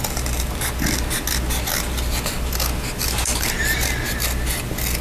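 Scissors snipping through thin cardboard in a run of short, irregular cuts, with one sharper click about three and a half seconds in.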